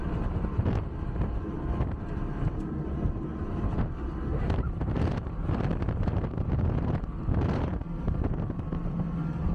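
A 2003 Mercury 250 EFI V6 two-stroke outboard running at high speed, with wind rushing over the microphone that gusts louder about halfway through.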